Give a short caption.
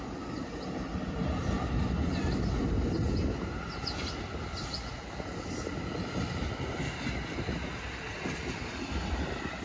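NJ Transit Comet passenger coaches rolling past on the tracks.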